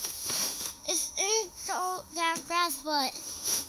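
A young child's voice making a run of about six short, high-pitched syllables without clear words, starting about a second in.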